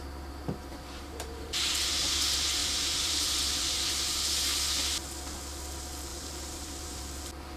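Pink liquid mixture sizzling in a hot nonstick frying pan on an electric hot plate: a loud hiss starts suddenly about one and a half seconds in and cuts off suddenly about three and a half seconds later. There is a light tap about half a second in.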